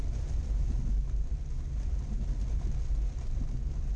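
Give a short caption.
A car being driven: a steady engine and road rumble with no change in pace.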